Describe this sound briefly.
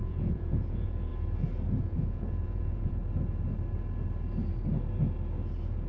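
Interior of a FEVE series 2900 electric multiple unit running on narrow-gauge track: steady rumble and clatter of wheels on rails with a faint steady whine.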